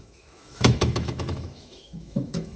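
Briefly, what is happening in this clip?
Irregular knocks and thumps from a small hatchback's boot and tailgate being handled, a few separate bumps.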